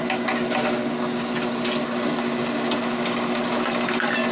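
Tomato sauce simmering in a frying pan, a faint steady hiss with scattered small pops and clicks, a few more of them near the end.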